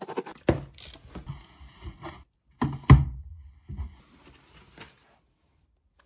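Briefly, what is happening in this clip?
A cardboard delivery box being opened and handled.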